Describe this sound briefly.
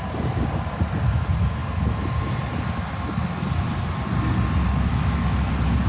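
Distant freight train rumbling past, with wind buffeting the microphone.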